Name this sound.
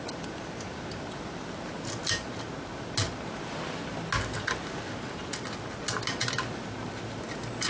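wire terminals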